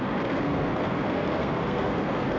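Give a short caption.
Explosive demolition charges going off: a quick run of sharp bangs.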